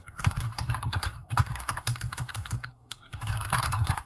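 Typing on a computer keyboard, a quick run of keystrokes with a brief pause about three seconds in.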